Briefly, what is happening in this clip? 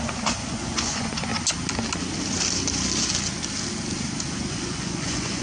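Young macaques scampering and leaping across dry leaf litter.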